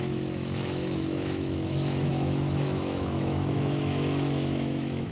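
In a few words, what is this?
truck engine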